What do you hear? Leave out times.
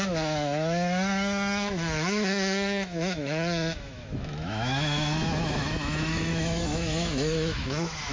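The two-stroke engine of a 2011 KTM 250 EXC dirt bike running hard over sand, its revs climbing and falling again and again as the throttle is opened and closed through the gears.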